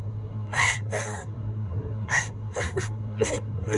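A girl crying, with repeated short gasping sobs and whimpers, over a steady low hum of a van's cabin.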